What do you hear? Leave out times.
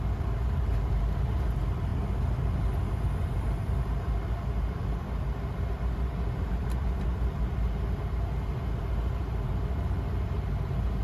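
Steady low rumble of a Mercedes-Benz taxi's engine and tyres on the road, heard from inside the cabin while cruising.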